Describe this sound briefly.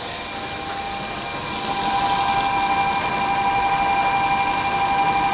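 Soybean extrusion and screw oil-press line running steadily, with motor and screw machinery whining over a constant mechanical hiss.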